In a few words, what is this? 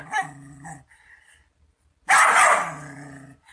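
dog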